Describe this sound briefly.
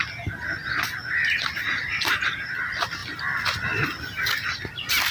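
Many birds chirping and calling in a steady outdoor chorus.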